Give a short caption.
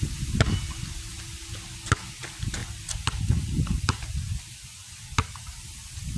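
Wind buffeting the phone's microphone in uneven low gusts.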